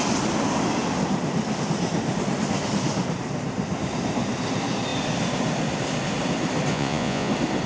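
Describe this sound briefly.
Freight train of tank wagons passing at speed close by: a continuous loud rumble with wheels clicking over rail joints.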